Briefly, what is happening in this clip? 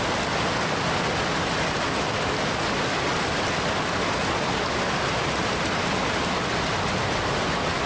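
Steady rushing noise like rain, the audible bed of a subliminal affirmation track.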